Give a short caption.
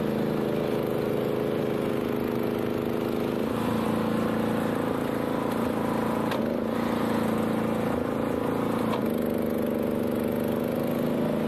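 Honda GX390 single-cylinder engine of a BCS 740 two-wheel tractor running steadily under load while driving a flail mower.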